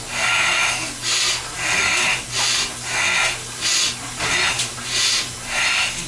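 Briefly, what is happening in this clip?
A man breathing hard and rhythmically while bench-pressing a barbell.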